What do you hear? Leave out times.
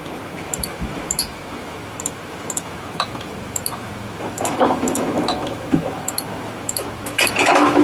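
Computer mouse clicking faintly: scattered single and double clicks.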